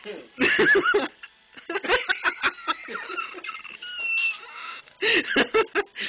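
A group of people laughing and chattering, several voices at once in uneven bursts.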